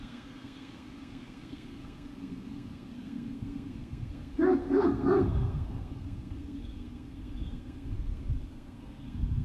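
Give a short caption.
Great Danes barking.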